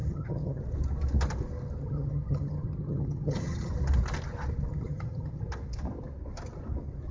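Car driving slowly over a snow- and ice-covered road, heard from inside the cabin: a steady low rumble with repeated knocks and crunches from the tyres and body over the rough surface.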